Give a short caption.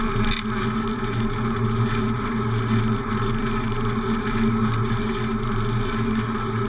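Steady rumble of wind and road noise from a bicycle in motion.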